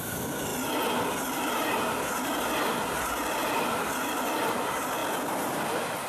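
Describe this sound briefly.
Red double-deck regional train, hauled by an electric locomotive, passing close at speed.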